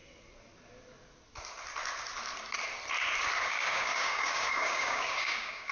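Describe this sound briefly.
A small group clapping.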